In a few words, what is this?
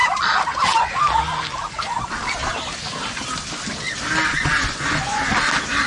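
poultry flock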